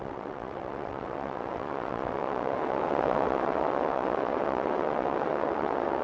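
A steady rushing noise, like wind, with no tones in it, swelling gently around the middle.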